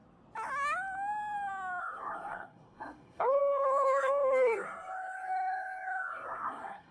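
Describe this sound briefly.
Young husky puppies howling in high, thin voices: a string of short howls, some held on a level note and others rising and falling.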